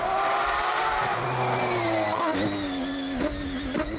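Peugeot 205 proto rally car's engine at high revs as it sweeps past and draws away on a gravel stage, the engine note sagging in pitch and fading over the last couple of seconds. Two sharp cracks come near the end.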